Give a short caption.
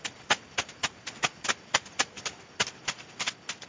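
Machetes hacking through ferns and undergrowth.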